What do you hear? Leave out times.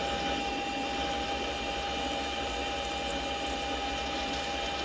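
Mini lathe running steadily with a constant whine while a spring-holder parting blade cuts off a 1-1/4 inch 1018 steel rod.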